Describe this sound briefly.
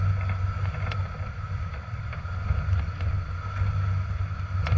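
Jeep TJ engine running at low revs while crawling over rocks, heard through a hood-mounted camera as a low, uneven rumble with a faint steady whine above it. There are occasional knocks.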